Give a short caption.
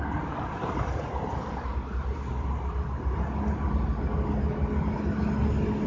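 Street traffic passing on a wet road, with low wind rumble on the microphone.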